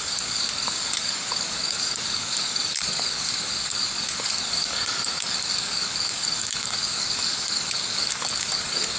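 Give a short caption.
Crickets chirping in a steady, fast high trill.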